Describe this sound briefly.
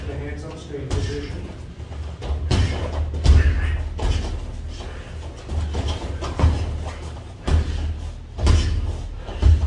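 Boxers sparring: gloved punches landing with dull thuds and slaps at irregular intervals, a few sharper hits standing out.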